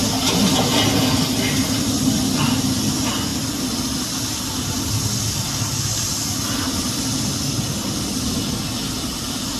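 Steady rushing hiss of water spraying from a water-mist projection screen, with a low rumble underneath.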